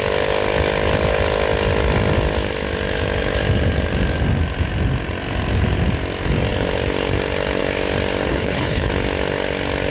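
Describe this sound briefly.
Rusi RFi175 motorcycle engine running under way.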